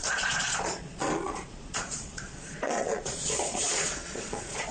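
A light metallic clink of a spoon near the start, then irregular rustling and tapping as ingredients and packets are handled beside the saucepan.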